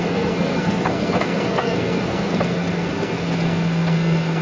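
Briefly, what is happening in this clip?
Cabin noise of a Boeing 737-800 taxiing, heard over the wing: the steady hum of its CFM56 engines at low thrust, with frequent light knocks and rattles as the wheels roll over the taxiway.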